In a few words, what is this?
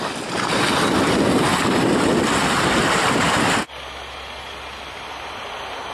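ocean waves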